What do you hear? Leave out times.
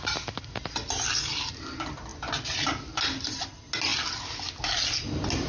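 Metal ladle stirring a thick raw banana curry in an open pressure cooker, scraping and clinking against the pot's sides and bottom in repeated irregular strokes.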